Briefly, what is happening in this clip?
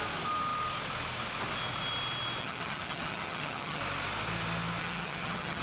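Wheel loader's diesel engine running under load as it works earth.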